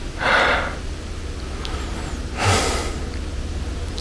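A person breathing hard after a steep uphill climb: two heavy, airy breaths about two seconds apart.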